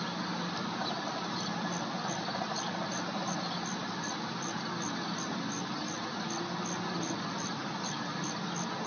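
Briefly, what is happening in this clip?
Steady outdoor background noise with a low hum.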